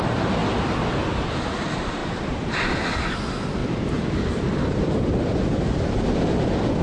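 Surf washing on a beach with wind buffeting the microphone, a steady rumbling wash, with a short brighter hiss a little over two seconds in.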